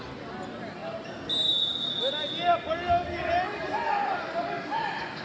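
A referee's whistle blows one steady high blast about one and a half seconds in, lasting about a second, followed by spectators and coaches yelling and a couple of dull thuds of wrestlers hitting the mat, all echoing in a gym.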